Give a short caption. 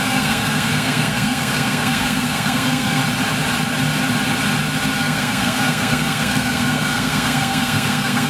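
Steady running noise of the Nihonkai sleeper train pulling out, heard in the conductor's compartment at an open window: a constant hum with a few steady tones over a deep rumble.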